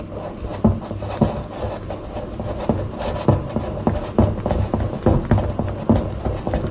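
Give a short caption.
Flour shaken through a mesh sieve with faint rapid ticks.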